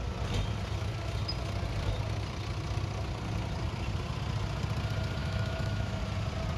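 Vintage tractor engines running steadily at low revs as the tractors drive slowly past: a blue Fordson diesel tractor close by, then a small crawler tractor.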